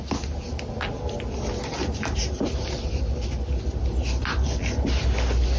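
Soccer cleat laces being pulled tight and tied: faint scratchy rubbing and rustling of the laces with a few small scattered ticks.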